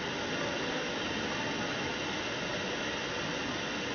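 A steady, even rushing noise with no distinct events, like the background hiss of a hall's sound system or microphone.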